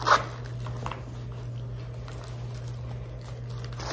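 Handling noise from a leather crossbody phone bag: a short rustle just after the start, then faint clicks and rustling as its clip and strap are worked, with more rustling near the end.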